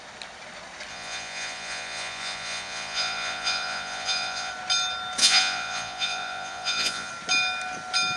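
ALCO diesel locomotive rolling slowly closer, its engine growing louder. From about three seconds in, its bell rings steadily, about two strokes a second. A brief noisy burst comes about halfway through and a sharp click shortly after.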